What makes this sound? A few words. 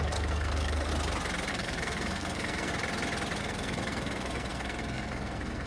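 truck engine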